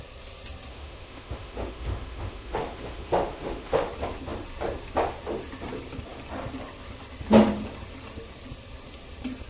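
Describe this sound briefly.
Small wire whisk mixing spice powder and water into a paste in a bowl: a run of quick scraping clicks against the bowl.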